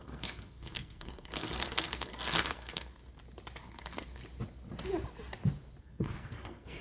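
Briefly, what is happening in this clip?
A crinkled silver foil bag crackling and rustling in several separate bursts as a baby grabs and waves it.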